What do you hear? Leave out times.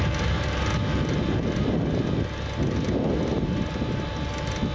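AVR Puma 4.0 self-propelled potato harvester working under load: engine running and conveyor webs and elevator rattling steadily as potatoes are lifted and poured into a trailer alongside.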